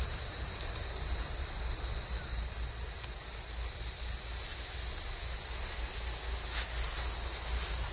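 A steady, high-pitched chorus of insects chirring, with a faint low rumble underneath.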